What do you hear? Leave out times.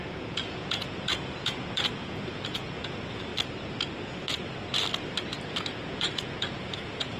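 Irregular sharp crackling snaps from a welding rod, fed by a homemade salt-water welder on mains current, as it is touched and dragged against a rusty steel grate, striking sparks.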